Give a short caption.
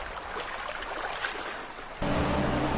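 Small waves lapping softly against a rocky lakeshore.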